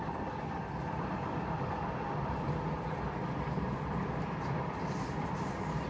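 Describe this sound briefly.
Kawasaki C751B electric metro train running along the track, heard from inside the carriage.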